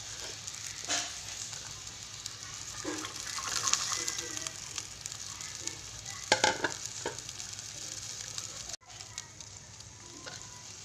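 Broth cooking in an aluminium wok with a steady sizzling hiss, while a metal spatula scrapes and clinks against the wok now and then, loudest in a short clatter about six and a half seconds in.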